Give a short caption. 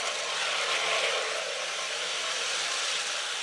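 O gauge electric model trains running on three-rail tubular track.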